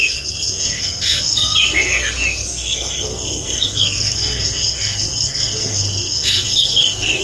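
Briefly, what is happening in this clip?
Outdoor nature ambience.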